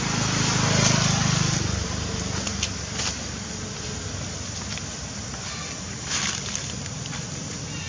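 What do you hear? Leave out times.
Road traffic passing.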